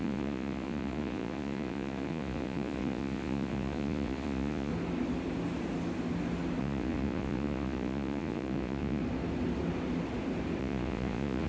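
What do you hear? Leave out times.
Seoul Subway Line 3 electric train with retrofitted GEC chopper traction control, humming at the platform.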